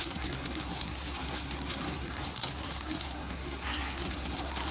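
Foil trading-card booster-pack wrapper crinkling and crackling as it is pinched and torn open by hand.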